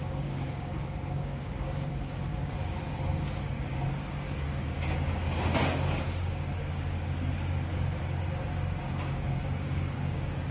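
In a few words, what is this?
backhoe loader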